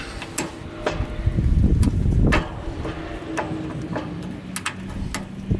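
Sharp metal clicks and clinks of a pin and steel spacer washers being worked off a snowplow shoe's post, over a low rumble that swells briefly about two seconds in.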